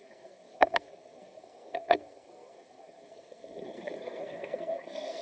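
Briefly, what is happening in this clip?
Scuba regulator breathing underwater.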